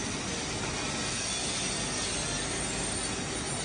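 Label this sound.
panel saw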